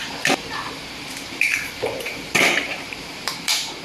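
Eggs being cracked open with a kitchen knife: several sharp taps of the blade against the shells, at irregular intervals.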